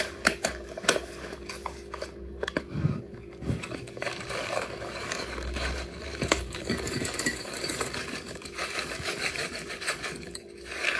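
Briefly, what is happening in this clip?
Plastic pouch rustling and dry toasted-oat muesli rattling into a glass bowl, with many small clicks and taps.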